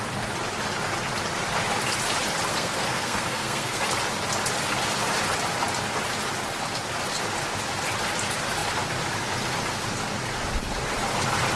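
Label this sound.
rain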